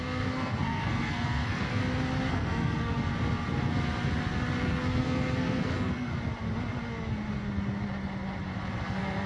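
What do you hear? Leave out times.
Mazda prototype race car's turbocharged 2.0-litre four-cylinder engine running hard, heard from inside the cockpit. Its pitch climbs under acceleration and drops off several times when slowing for corners, over a constant rush of wind and tyre noise.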